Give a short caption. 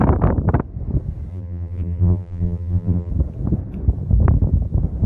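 Wind buffeting a phone's built-in microphone.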